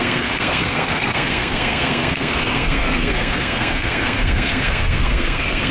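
Shallow rocky creek trickling faintly, with irregular low rumbles growing louder from about halfway through.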